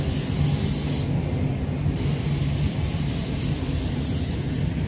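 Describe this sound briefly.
Truck engine running steadily with a low, even hum, and a hiss that swells and fades several times over it.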